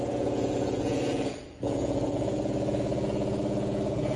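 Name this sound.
engine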